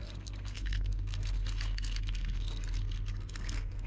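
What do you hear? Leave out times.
Several cats crunching dry kibble and nosing it around in plastic trays: a dense run of small crisp clicks and crackles. A steady low rumble runs underneath.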